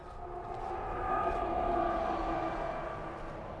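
A road vehicle driving past. Its sound swells to a peak about halfway through and then fades, carrying a steady whine.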